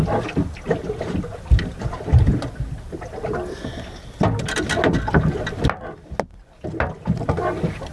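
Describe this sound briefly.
Water slapping against a small wooden boat's hull, with wind on the microphone and irregular knocks and clicks.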